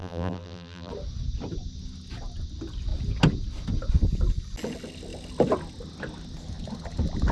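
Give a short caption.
Small waves slapping and knocking against an aluminium boat hull, with irregular thumps on the deck.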